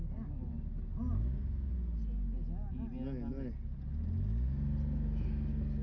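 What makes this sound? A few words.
car engine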